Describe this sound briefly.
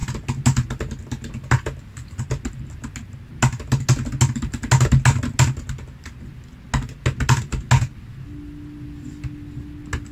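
Typing on a MacBook Air laptop keyboard: irregular runs of soft key clicks.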